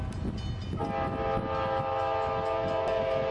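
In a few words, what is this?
train horn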